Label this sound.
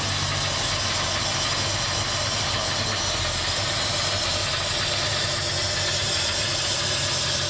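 boat engine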